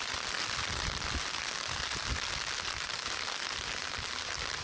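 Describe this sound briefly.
Steady rain falling, an even hiss throughout.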